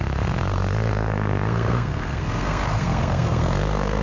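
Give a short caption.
Sport quad ATV engines running hard at racing speed, their pitch rising and falling as the riders rev and shift.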